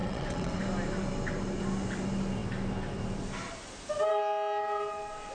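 A train whistle sounds about three and a half seconds in: one long, steady blast of several tones at once, signalling the start of the run. Before it come a steady low hum and people talking on the platform.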